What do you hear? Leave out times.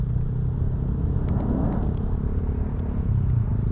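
Steady low hum of a motor engine running.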